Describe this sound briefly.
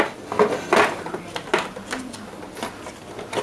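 Hard parts being handled during a blender repair.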